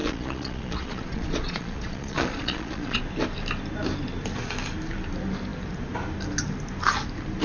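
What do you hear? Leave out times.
Close-miked chewing of a mouthful of pan-fried noodles and fresh, crunchy stir-fried vegetables, with frequent short crunches at an irregular pace.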